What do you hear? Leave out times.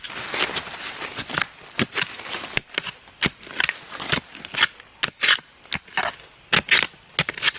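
Machete blade chopping into soil and the base of a wild bamboo shoot to dig it out.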